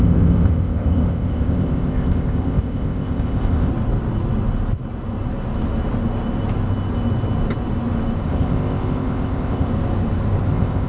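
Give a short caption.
Boeing 737-400's CFM56 jet engines at takeoff thrust, heard inside the cockpit.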